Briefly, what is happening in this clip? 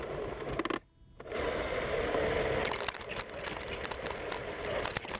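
Radio-controlled snow-plow vehicle's motor and gears whirring as it pushes a snow-shovel blade through snow. It runs in spurts, stopping and starting several times.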